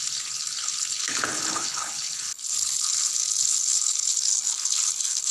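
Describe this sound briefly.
Chicken pieces frying in shallow oil in a pan over a low flame, with a steady sizzle as the spiced chicken roasts down dry.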